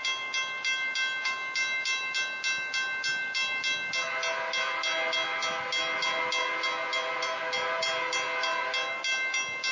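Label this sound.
crossing bell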